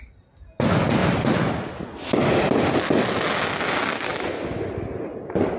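Aerial fireworks going off: a sudden loud burst about half a second in, then a dense crackling shower with three sharp bangs in quick succession, fading away, and another short burst near the end.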